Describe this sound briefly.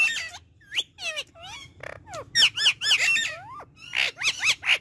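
Male Indian ringneck parakeet calling: a quick run of short whistled chirps that sweep up and down in pitch, mixed with a few harsher squawks.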